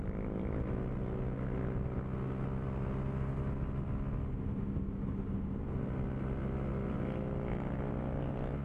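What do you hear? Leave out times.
Honda CG Fan 150's single-cylinder four-stroke engine running hard at steady high revs through a Torbal Racing aftermarket exhaust while the bike cruises at highway speed.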